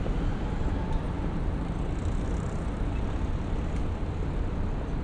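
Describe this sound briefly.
Steady low rumble of distant city road traffic on a quiet night street, with no distinct events.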